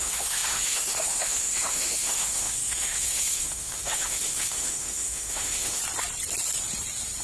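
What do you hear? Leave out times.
Water trickling and dripping off the netting of a collapsible umbrella fish trap freshly lifted from the water, with scattered rustles of the mesh against leaf litter. A steady high-pitched insect drone runs underneath.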